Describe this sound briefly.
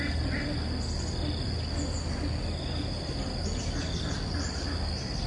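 Red-whiskered bulbuls giving short chirping calls again and again, over a steady high-pitched insect drone and a low steady rumble.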